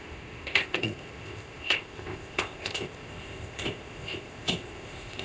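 Light, irregular clicks and taps of metal parts handled and fitted together: the clamp block of a boom stand microscope being assembled onto its rod and knob by hand.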